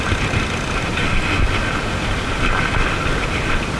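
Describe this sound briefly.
Fat bike riding over a wet, rutted dirt road: steady rolling noise from the wide tyres, with a few knocks and rattles from the bike over bumps.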